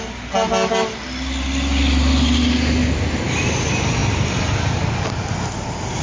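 A truck's air horn blasts twice at the start, in two short chord-like toots. A heavy truck's engine then drones low and steady for a couple of seconds as it pulls past, leaving road traffic noise.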